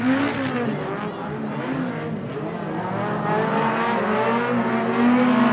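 Several 1660-class modified stockcars racing in a pack on a dirt oval, their engines revving hard at high pitch. The sound grows louder as the pack comes closer.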